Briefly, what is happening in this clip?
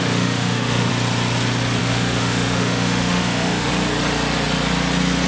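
Gasoline engine of a Craftsman two-stage snowblower running steadily just after a cold start.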